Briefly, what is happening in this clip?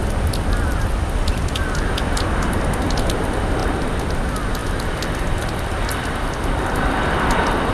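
Jet engines of an ANA Boeing 777-200ER airliner on final approach to landing, over a steady low rumble.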